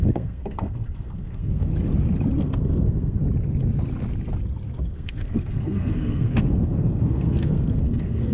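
Wind buffeting the microphone over the rumble of a boat on open water, with a few sharp clicks and knocks scattered through as the rig and reel are handled.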